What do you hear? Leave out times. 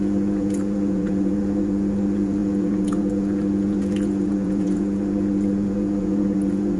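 A steady low machine hum that holds one unchanging pitch throughout, with a few faint clicks of a metal knife against a plate.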